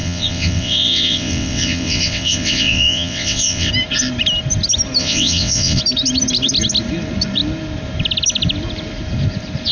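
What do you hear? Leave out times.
Small birds chirping and calling in many quick, short notes, with a few buzzy trills.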